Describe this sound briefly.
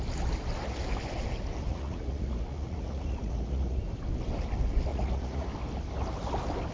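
Wind buffeting the microphone as a steady low rumble, over surf washing in.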